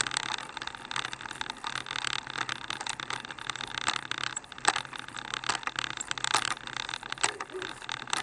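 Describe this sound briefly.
Handcycle rolling along rough asphalt.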